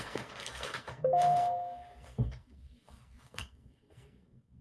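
Rustling handling noise, then a two-note chime sounding about a second in, a lower note followed at once by a higher one held for about a second. A soft thump and a short click follow.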